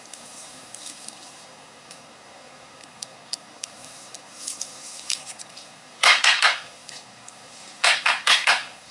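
Trading cards and plastic card stands being handled on a tabletop: faint ticks, then two quick runs of sharp clicks and snaps, one about six seconds in and one near the end.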